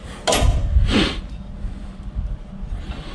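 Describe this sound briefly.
A few sharp knocks and clanks from a raccoon carcass and its clamps on a metal skinning rig as the carcass is turned around.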